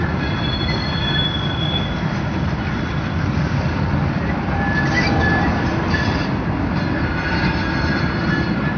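Heritage train's vintage wooden Länderbahn-era carriages rolling past on the track, a steady rumble of wheels with thin, high wheel squeals now and then.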